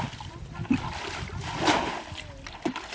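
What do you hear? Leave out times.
Muddy water being bailed from a shallow ditch with a plastic bucket.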